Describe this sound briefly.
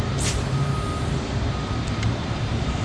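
Steady low rumble of a vehicle engine.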